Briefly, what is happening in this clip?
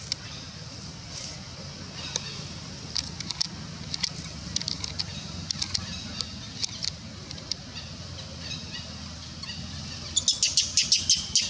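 Birds chirping in short, high calls over a steady low hum.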